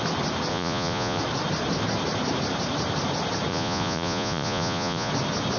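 Shallow stream flowing steadily over stones, a continuous splashing rush with a little force behind it. Cicadas sing over it as a high, rapidly pulsing buzz.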